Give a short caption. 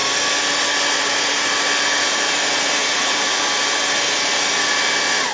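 Handheld hair dryer blowing on a freshly airbrushed clear Lexan RC body to dry the paint.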